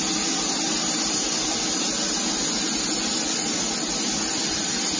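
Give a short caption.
A compact paint spray gun hissing steadily as it sprays colour-shift chameleon paint onto a motorcycle body panel. A quieter steady hiss comes first.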